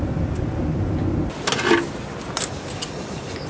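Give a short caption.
Handling noise from a metal-legged stand being moved.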